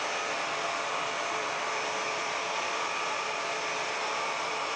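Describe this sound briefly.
Blown-film extrusion machine running, with a loud, steady rush of air from the blower that feeds its cooling air ring through flexible hoses. A few faint steady hum tones sit under the air noise.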